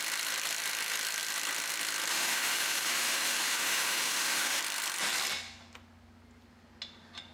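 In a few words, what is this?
impact driver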